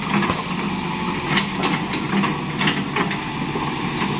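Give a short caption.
Hitachi crawler excavator's diesel engine running steadily under load as the machine works its boom and tracks, with frequent sharp metallic clanks and knocks throughout.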